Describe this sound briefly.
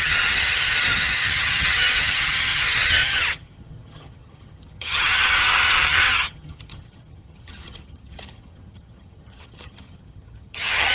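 Cordless battery chainsaw running at full speed in three bursts as it cuts brush, a high, steady motor whine.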